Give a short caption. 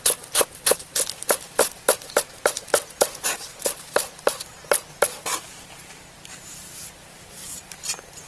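Cleaver chopping green onions on a thick round wooden chopping block.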